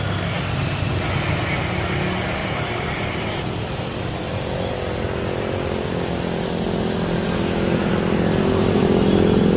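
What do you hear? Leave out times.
Jet engines of an Airbus A320-family airliner running on the runway.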